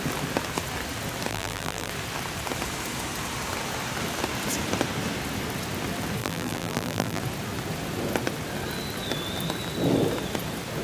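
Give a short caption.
Steady rain in a thunderstorm, with two louder claps of thunder.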